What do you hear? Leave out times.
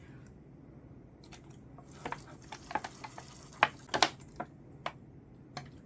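Small handling noises from repotting work.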